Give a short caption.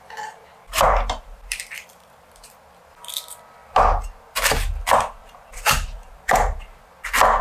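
Chinese cleaver chopping food on a thick wooden cutting board.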